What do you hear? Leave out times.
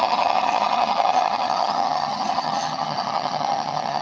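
HO-scale model train running on the layout: the locomotive's electric motor whirs steadily and the wheels tick over the rail joints and turnouts as it pulls its track cleaning cars.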